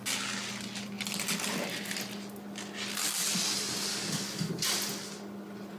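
Rustling and handling noise with a few light clicks and clatters as a plastic bead necklace is grabbed and tossed across a wooden floor, loudest about three seconds in at the throw. A low steady hum runs underneath.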